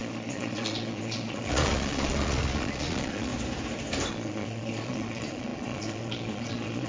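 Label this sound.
running water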